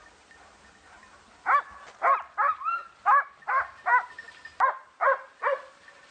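Hunting dog barking in a quick run of about nine short, high barks, starting about one and a half seconds in, as it chases a wild boar through the brush.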